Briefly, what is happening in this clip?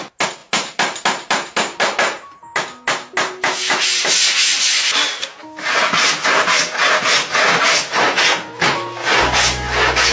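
Sandpaper rubbed by hand over the old lacquered wood of a chest in quick back-and-forth strokes.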